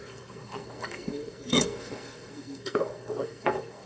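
Small hard clicks and taps of a screwdriver, a tiny screw and nut being worked on a circuit board, with one louder knock about two seconds in and a few lighter clicks after it.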